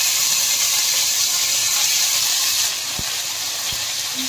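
Food frying in hot oil in a pan, a steady sizzle that eases off a little about three seconds in.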